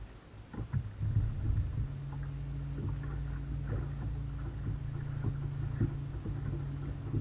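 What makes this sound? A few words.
trolling motor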